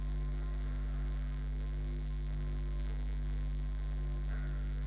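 Steady electrical mains hum: a loud, unchanging low buzz with many evenly spaced overtones. Two faint soft hisses come through it, about a second in and near the end.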